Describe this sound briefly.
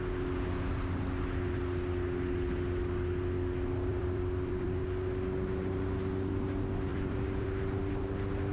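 BMW R nineT's 1170 cc boxer twin through an Akrapovič full exhaust, heard from the saddle while cruising at highway speed, with the rush of wind on the microphone.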